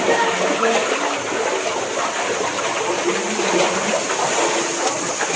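Spring water flowing and splashing along a narrow tunnel as people wade through it: a steady rushing.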